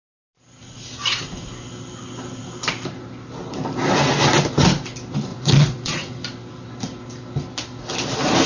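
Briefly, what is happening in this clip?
Aviation tin snips working on a cardboard shipping box: irregular clicks, crunches and scraping as the blades snap and cut.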